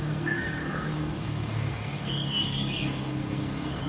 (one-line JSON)
{"title": "水上巷, TaoMi Li, Puli Township - Bird sounds", "date": "2016-03-26 06:55:00", "description": "Bird sounds\nZoom H2n MS+XY", "latitude": "23.94", "longitude": "120.92", "altitude": "525", "timezone": "Asia/Taipei"}